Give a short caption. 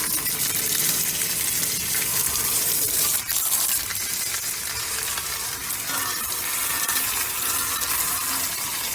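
Garden hose spraying a jet of water onto the fins of a central air conditioner's outdoor condenser coil: a steady hiss of spray and splashing water.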